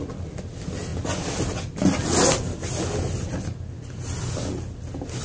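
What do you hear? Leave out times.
Hands scraping, rubbing and tugging at a cardboard mailer box in irregular short strokes, with a few louder scrapes, as it is pried at from the wrong end and will not open.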